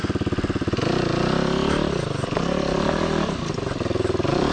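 KTM 250 XC-F dirt bike's single-cylinder four-stroke engine chugging at low revs, then revving up and down under throttle from about a second in as the bike climbs a rocky bank.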